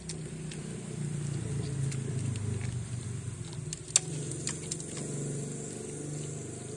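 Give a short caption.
A dog chewing and licking pieces of pork from a stainless steel bowl, with scattered wet clicks and smacks.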